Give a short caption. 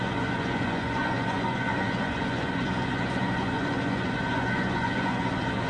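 John Deere 5055D tractor's three-cylinder diesel engine running at a steady speed, with a steady high whine over the engine note.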